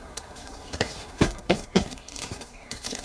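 Fingers working compost over seeds in small plastic pots set in a plastic tray: a handful of irregular light knocks and scrapes of plastic and compost, loudest just before and after the middle.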